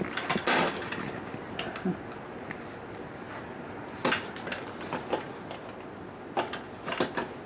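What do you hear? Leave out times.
Scattered clicks and knocks of hard plastic and metal food processor parts being handled and fitted into the black accessory storage rack.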